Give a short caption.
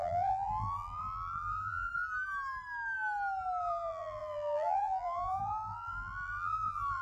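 Sirens of parked fire-brigade vehicles sounding together: several slow wails rising and falling out of step with one another.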